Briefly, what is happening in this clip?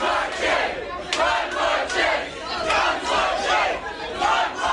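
A packed club audience cheering and shouting, many voices at once, with hands clapping throughout.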